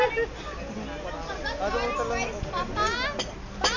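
Voices of children and adults talking over a background of restaurant chatter, with a short sharp knock near the end.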